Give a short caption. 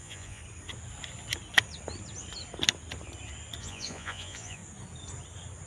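Small birds chirping in quick runs of short, downward-sweeping calls over a faint, steady outdoor background.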